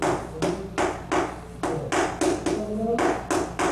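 Chalk writing on a chalkboard: a quick run of sharp taps and short scrapes as the chalk strikes and drags across the board, about three strokes a second.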